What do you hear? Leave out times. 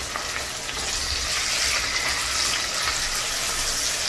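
Sliced onions and green chilies sizzling in hot oil in a stainless steel pot.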